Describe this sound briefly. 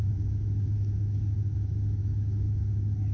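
Turboprop airliner's engines and propellers, a steady deep drone heard from inside the passenger cabin.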